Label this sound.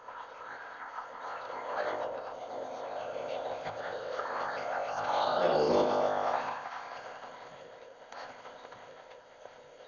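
skateboard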